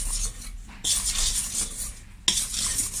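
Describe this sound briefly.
Wire whisk stirring a dry flour mixture in a stainless steel mixing bowl.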